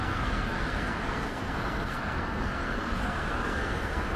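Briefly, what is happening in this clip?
Street traffic: a steady wash of car engine and tyre noise from vehicles going by.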